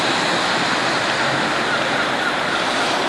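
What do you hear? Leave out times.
Steady hiss of heavy rain and wind over harbour water.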